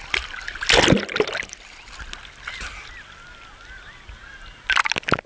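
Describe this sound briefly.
Seawater splashing and sloshing against a GoPro's waterproof housing as it bobs at the surface among small waves and a swimmer's strokes, in many sharp splashes with muffled gurgling in between.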